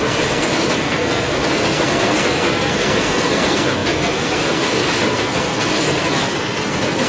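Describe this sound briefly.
R188 subway trains running on the rails: one pulls out past the platform.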